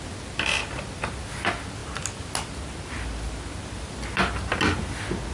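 Plastic K'nex pieces clicking as they are handled and snapped together: a handful of faint, sharp clicks, the loudest two in quick succession about four seconds in.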